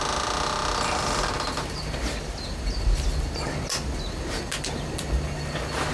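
A blade shaving a wooden strip by hand: a fast, fine scraping for about two seconds, then a few faint clicks and one sharper tick about three and a half seconds in.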